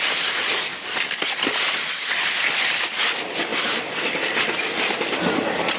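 Nylon stuff sacks and fabric rustling and crinkling as they are pushed and stuffed into a backpack, a busy run of short scrapes and crackles.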